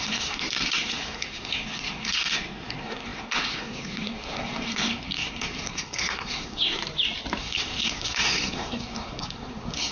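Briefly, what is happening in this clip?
Irregular light crackling and small clicks from a cake wrapper handled by a young macaque.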